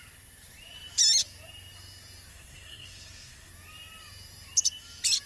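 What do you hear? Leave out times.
Sogon (brown-throated sunbird) giving sharp, high 'cuit cuit' chirps.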